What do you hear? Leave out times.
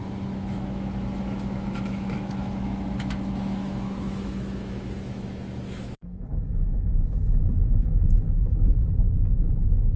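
A steady hum with a low tone and a few faint clicks.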